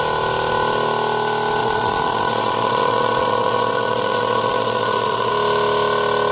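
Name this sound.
air compressor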